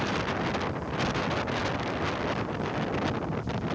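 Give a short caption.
Wind buffeting a microphone held outside a moving passenger train, mixed with the steady running noise of the train on the rails.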